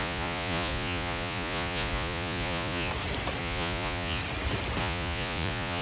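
Light rain falling on garden plants and a small pond: a soft, even hiss with scattered drops ticking.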